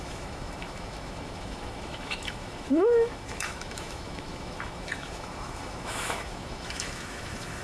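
A person chewing quietly while tasting food, with a short rising "mmm" hum about two and a half seconds in. A few light clicks of chopsticks against a bowl come after it.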